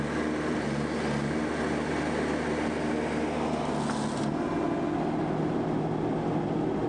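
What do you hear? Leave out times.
Vimek 404 T3 harvester's engine and hydraulics running steadily as the crane and harvester head are worked, heard mostly from inside the cab.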